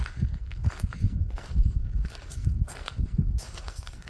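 Footsteps crunching on gravel at a steady walking pace.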